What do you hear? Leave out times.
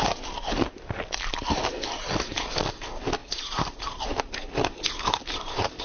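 A person crunching and chewing a mouthful of shaved ice, in a dense, irregular run of crisp crunches.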